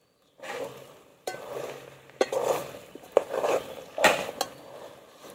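Steel spoon stirring thick mashed jackfruit in a metal pot, mixing in coconut oil: soft squelching scrapes through the mash, with several sharp clinks of the spoon against the pot. It starts about half a second in.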